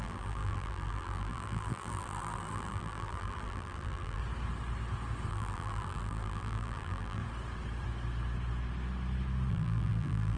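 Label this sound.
diesel locomotive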